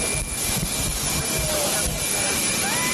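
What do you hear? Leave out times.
Steady jet aircraft engine noise on an airfield.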